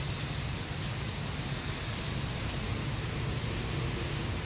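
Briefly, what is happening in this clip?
Steady street traffic rumble.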